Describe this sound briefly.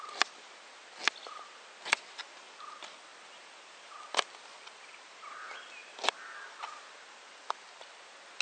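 Kitchen knife chopping pineapple on a tray.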